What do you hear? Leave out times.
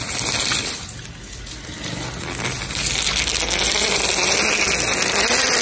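Small plastic toy vehicles pushed by hand along a wet surface, their wheels rolling and splashing through water, in several long swells of hissing noise.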